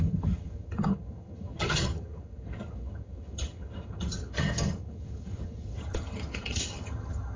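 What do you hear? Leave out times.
Scattered light knocks and clunks of kitchen handling, about eight separate ones, as pieces of radish, potato and onion are set into a nonstick pot.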